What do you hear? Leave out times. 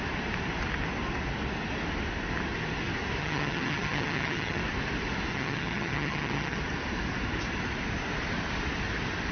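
Steady rushing roar of water pouring through the spillway dam gates and churning down the channel, even and unbroken throughout.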